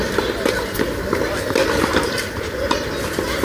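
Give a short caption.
Tennis balls struck by rackets during doubles play on a clay court.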